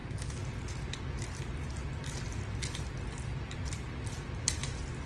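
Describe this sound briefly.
Silicone tongs tossing spaghetti squash strands in a thick cashew sauce in a ceramic bowl: soft, wet squishing with scattered light clicks and taps, over a steady low hum.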